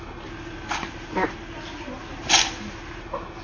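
A squad of soldiers drilling and coming to a halt on a grass parade ground: a few short scattered sounds, the loudest a single sharp burst about two and a half seconds in, over a faint steady hum.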